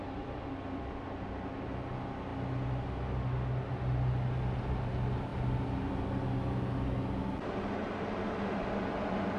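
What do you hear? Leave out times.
Motor vehicle driving: a steady engine hum with road noise.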